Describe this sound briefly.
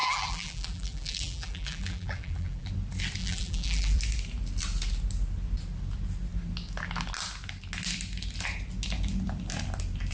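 Slime-filled plastic bags crinkling and rustling as they are handled and squeezed out, with scattered soft crackles.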